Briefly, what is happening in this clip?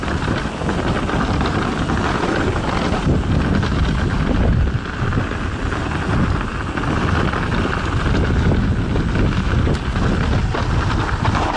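Loud, continuous wind noise on the camera's microphone mixed with the rumble and rattle of mountain bike tyres rolling fast over a dirt and leaf-covered trail.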